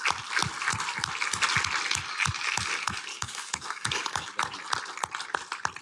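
Audience applauding, with one person's claps close by standing out as sharp, regular strokes about three a second over the haze of the crowd's clapping.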